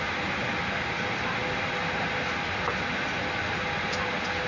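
Steady cabin noise inside a Boeing 737-800 during pushback: an even rush of ventilation air with a faint steady hum, and one short click about three seconds in.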